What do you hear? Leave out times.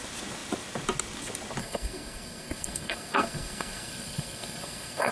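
A screwdriver taking small screws out of a bracket on a power feed's metal housing: scattered light clicks and scrapes of metal on metal.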